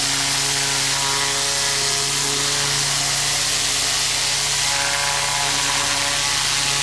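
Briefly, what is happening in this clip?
A 4,000 PSI gas-engine pressure washer with a zero-degree tip running steadily. The engine drone, shifting slightly in pitch now and then, sits under the strong hiss of the water jet blasting a deer hide.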